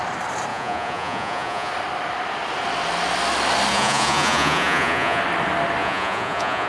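Distant roar of a Boeing 777 freighter's GE90 jet engines as the aircraft rolls out on the runway after landing, a steady rushing noise with a faint high whine that swells to its loudest about three and a half to four and a half seconds in, then eases.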